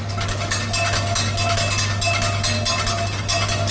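Wire whisk beating egg yolks and a reduction in a pan over heat, several quick, regular strokes a second clicking and scraping against the bottom and sides of the pan: the yolks being whipped up airy as the base of a hollandaise sauce.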